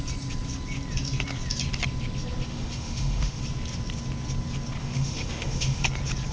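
Small hand trowel scraping and digging in the dirt around a buried water pipe, a run of short irregular scratches as soil is scraped and pushed aside.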